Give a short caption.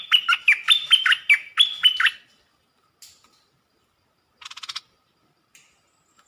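Stripe-throated bulbul singing.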